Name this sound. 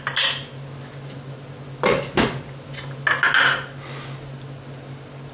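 dishes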